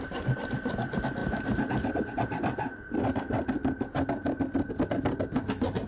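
A large knife sawing through packing tape and cardboard on a box top, in rapid back-and-forth rasping strokes that pause briefly about two and a half seconds in.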